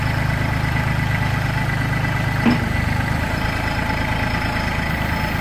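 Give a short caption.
Compact tractor engine idling steadily while the front loader's hydraulics move the bucket.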